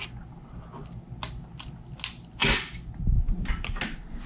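A 3D print being pried off an Ender printer's bed with a plastic scraper: a few small clicks, then one sharp, loud crack a little over halfway through as the print breaks free of the bed.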